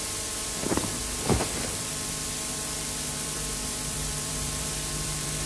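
A faint steady low hum, with two brief soft thuds about a second and a second in.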